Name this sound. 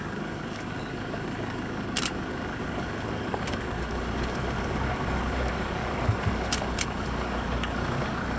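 vehicle engine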